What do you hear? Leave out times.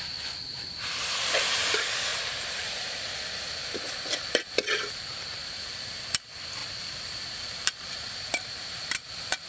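A metal spatula scrapes and knocks against a wok as stir-fried water lily stems and noodles are tossed and scooped out, with two stretches of hiss.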